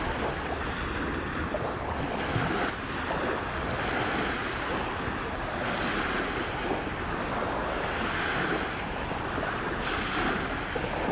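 Small sea waves sloshing and lapping, a steady wash that swells gently every few seconds, with wind buffeting the microphone.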